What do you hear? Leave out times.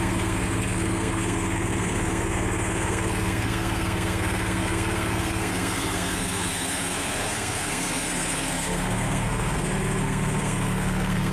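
Single-cylinder diesel engine driving a hemp decorticator, running steadily.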